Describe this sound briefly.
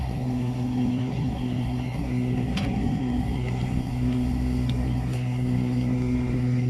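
Kubota mini excavator's diesel engine running steadily.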